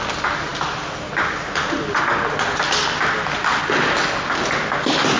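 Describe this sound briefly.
Celluloid table tennis balls clicking on tables and bats, with several tables in play.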